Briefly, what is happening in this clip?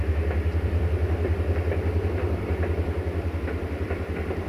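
Diesel locomotive engine running with a low, steadily pulsing drone as a passenger train moves away along the line.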